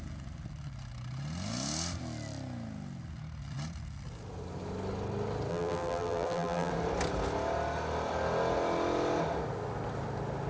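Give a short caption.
1994 Buick Roadmaster's 5.7-litre LT1 V8 heard at the tailpipes.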